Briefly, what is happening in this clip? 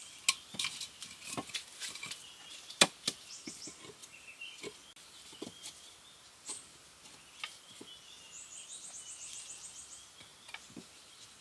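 Cut wooden poles knocking against each other and the frame as they are laid one by one into a pole platform: a long string of irregular sharp wooden knocks and clunks.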